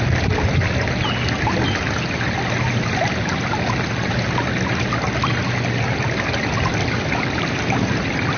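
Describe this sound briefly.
Shallow creek flowing over rocks and a small riffle: a steady, even rush of rippling water.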